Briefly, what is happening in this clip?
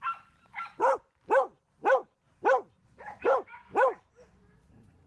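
A dog barking.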